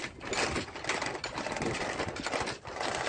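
A motor running, with irregular clattering over it.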